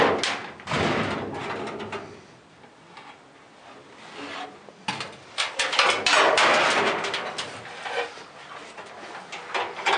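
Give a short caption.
Sheet-metal furnace blower assembly being pulled out of its compartment and handled: metal scraping and clanking in bursts.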